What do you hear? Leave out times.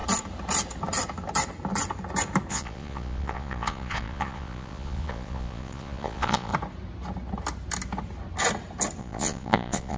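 Hand ratchet with an 8 mm socket on an extension clicking in quick runs as it backs out the screws holding a tail light.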